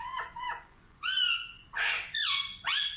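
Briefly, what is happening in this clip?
Indian ringneck parrot calling.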